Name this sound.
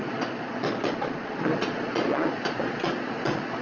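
pen writing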